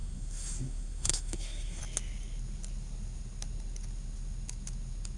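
Metal binder clips clicking as they are handled and clamped onto a wooden fingerboard deck, with a short scrape just after the loudest click about a second in, then a few lighter ticks.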